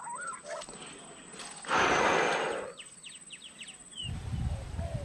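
Green pigeons (punai) giving soft, wavering whistled calls. A loud rushing burst lasts about a second around the middle, followed by a quick run of thin rising chirps. A low rumble on the microphone sets in near the end.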